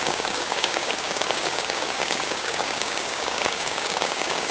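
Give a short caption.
Steady rain: an even hiss of many small drops, unchanging throughout.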